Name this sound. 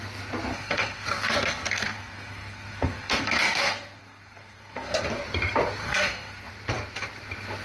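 dishes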